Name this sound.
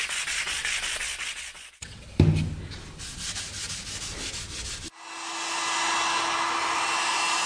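sanding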